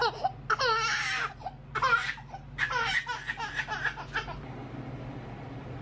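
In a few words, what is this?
laughter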